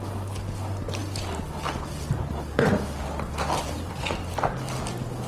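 Dog food of shredded cabbage, carrot chunks and meat being stirred in a plastic basin, first with a spoon and then by hand: soft wet rustling and scraping, with one louder brief noise about two and a half seconds in.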